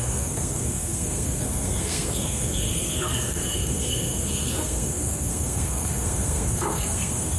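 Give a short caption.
Outdoor ambience: a steady high-pitched insect chorus, with scattered short bird chirps over a low rumble.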